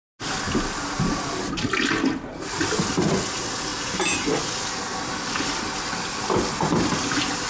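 After a brief silence, tap water runs steadily into a sink, with a few light clinks of mugs and spoons on a counter.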